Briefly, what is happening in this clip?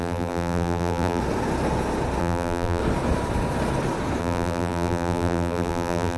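Onboard sound of a drift kart driving at speed: a loud, steady running noise with a thin, steady whine through it.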